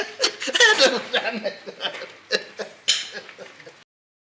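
A man laughing in loud, choppy bursts that cut off suddenly about four seconds in, followed by silence.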